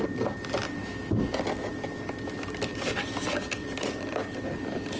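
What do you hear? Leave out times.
A kitchen knife cutting and scraping along the sealed seams of a small cardboard box.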